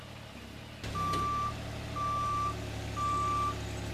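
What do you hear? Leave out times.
Truck-mounted forklift engine running under load.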